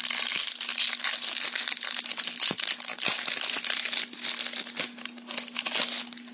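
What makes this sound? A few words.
plastic wrapper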